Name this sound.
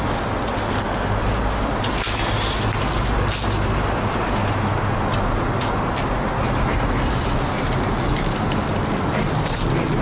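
traffic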